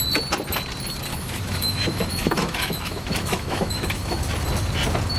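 Bullock cart on the move: the wooden cart rattling and clattering over a steady low rumble of its wooden wheels rolling, with the bullock's neck bell jingling irregularly.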